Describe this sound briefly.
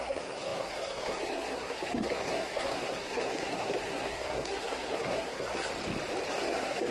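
Shallow, rocky mountain creek running over stones, a steady rushing burble of moving water.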